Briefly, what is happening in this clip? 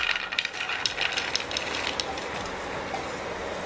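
Dry-roasted peanuts rattling out of a frying pan onto a plate, pushed along by a spatula.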